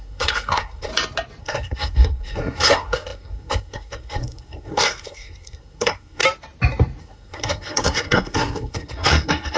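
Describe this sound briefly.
A screwdriver poked into the punched holes around the top of an empty steel tin can and twisted to widen them: irregular metal clicks and scrapes of the thin can metal, some louder snaps among them.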